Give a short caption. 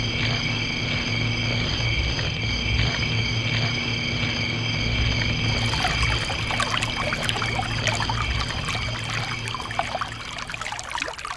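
Nature ambience.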